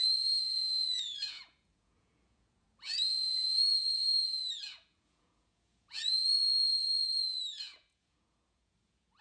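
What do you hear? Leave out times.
Brazilian teal whistle calls, sounded as a lure to draw the ducks in.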